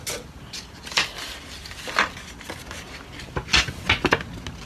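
Handling noise close to the microphone: scattered light clicks and rustles, with a sharper knock about three-quarters of the way through, followed by a few quick clicks.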